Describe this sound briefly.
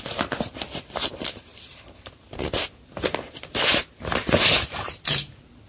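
Clear plastic packaging bag crinkling and rustling as it is opened and handled.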